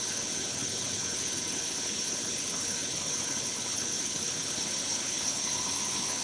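Spindle of a Cincinnati Milacron Arrow 1250 CNC vertical machining center running steadily at about 750 RPM under test, with a constant high-pitched whine over the machine's running noise. The sound shifts in pitch about four and a half seconds in, and the high whine cuts off near the end as the spindle is stepped down to a lower speed.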